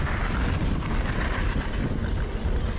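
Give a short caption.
Wind buffeting the microphone as a mountain bike rolls fast down the trail, with tyre noise and a few sharp clicks from the bike.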